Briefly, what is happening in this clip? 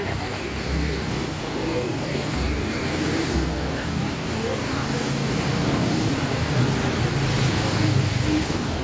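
Street traffic: car engines running and passing.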